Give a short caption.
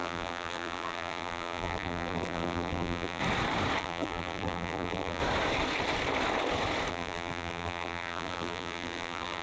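Mountain bike riding down a rocky, sandy trail: wind rushing over the handlebar-mounted camera's microphone and tyres running over loose dirt, with the bike rattling.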